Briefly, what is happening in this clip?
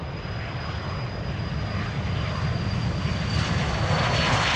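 Pilatus PC-24 business jet taking off, its twin Williams FJ44-4A turbofans at takeoff power.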